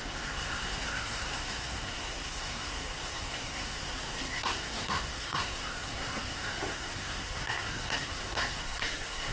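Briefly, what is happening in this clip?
A steady outdoor hiss with faint chirping.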